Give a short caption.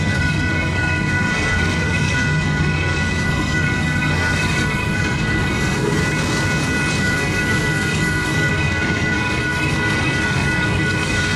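A freight train's cars rolling steadily through a grade crossing, wheels rumbling and clacking on the rails, while the crossing warning bell rings continuously.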